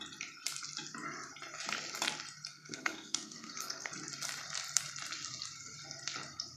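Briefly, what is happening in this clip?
Sliced onions frying in oil in an aluminium pot, a faint sizzle with frequent crackles and pops, as a steel ladle stirs them and scrapes and knocks against the pot. A steady low hum runs underneath.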